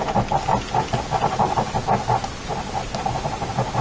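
Gel ink pen scratching on paper in a fast run of short strokes, several a second, as lines are thickened and hatched in.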